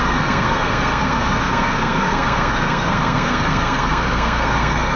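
Steady machine hum and air hiss of a running surface-mount assembly line: reflow oven, pick-and-place machine and solder stencil printer.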